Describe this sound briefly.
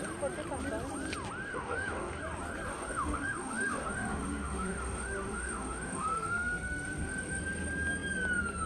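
Emergency vehicle siren, from an airport fire truck arriving.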